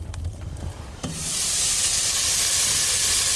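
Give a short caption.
Chunks of seasoned coyote meat sizzling in a metal pot on a wood stove, cooked without butter.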